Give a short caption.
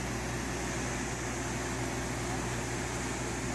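Steady machine drone with a constant low hum, like a parked emergency vehicle's engine or onboard generator running.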